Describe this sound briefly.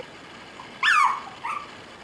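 Five-week-old Bolonka Zwetna puppies yipping and squealing as they wrestle.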